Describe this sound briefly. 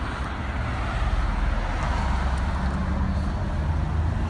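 Road traffic passing on a wide multi-lane street, a steady wash of engines and tyre noise.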